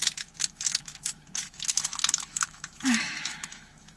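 Foil wrapper of a Pokémon booster pack crinkling and crackling in quick clicks as it is opened by hand, with a longer rustle about three seconds in.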